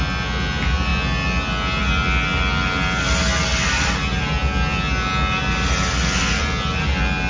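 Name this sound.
hair clipper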